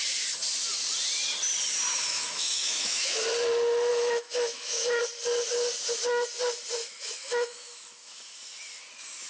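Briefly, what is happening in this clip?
Puffing Billy narrow-gauge steam locomotive 12A blowing its steam whistle in three spells as it approaches and passes. One spell is a long held blast and the others are broken into short toots, over a loud hiss of steam.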